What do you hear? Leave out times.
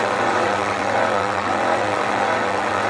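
Electric pressure pump of a pipe-leak test rig running steadily with a constant hum, holding the pipe at about 8 bar. Water hisses as it sprays from holes drilled in the pipe while the leak-repair chemical circulates before the leaks seal.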